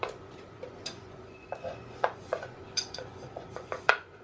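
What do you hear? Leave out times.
Wooden rolling pin rolling and knocking on a round wooden chakla board while a puri is rolled out.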